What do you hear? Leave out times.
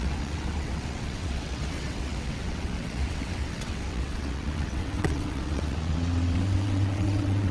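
Heavy rain on a city street with traffic: a steady hiss of rain and wet tyres, with a few sharp ticks.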